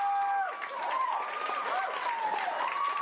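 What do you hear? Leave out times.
Theatre audience whooping and cheering: many voices in long, overlapping calls.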